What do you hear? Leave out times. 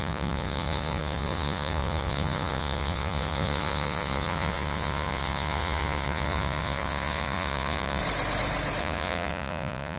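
Diesel engine of a Mack R-model truck tractor running, its note swelling and easing a few times.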